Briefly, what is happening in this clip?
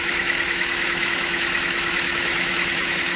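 Band sawmill running steadily: a constant machine drone with a high whine over a lower hum.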